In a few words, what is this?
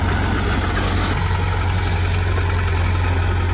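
bulldozer engine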